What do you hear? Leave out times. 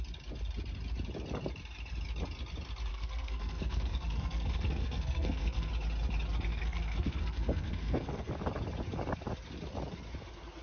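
The truck's 391 cubic-inch Ford gasoline V8 engine idling steadily.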